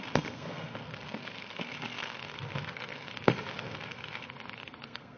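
Fireworks crackling with a dense run of small pops, and two sharp bangs, one about half a second in and one about three and a half seconds in. The crackle fades away near the end.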